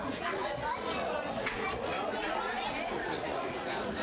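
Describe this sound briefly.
Many people chattering at once, adults and children talking over one another with no single voice standing out.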